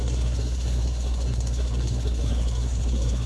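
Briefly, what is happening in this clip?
Motorcycle-and-sidecar engine running steadily under way, with a steady hiss of wind and road noise.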